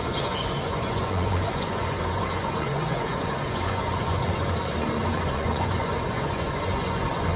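Steady background hiss with a faint low hum that swells and fades a few times: room noise with no distinct event.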